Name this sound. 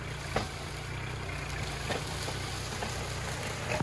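tractor engine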